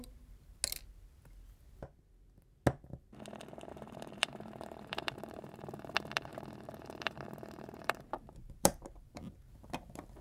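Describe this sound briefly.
Small hand tools working on an opened Samsung Galaxy S23: sharp clicks and taps of a plastic pry tool and a small Phillips screwdriver against the phone's metal frame and internal parts.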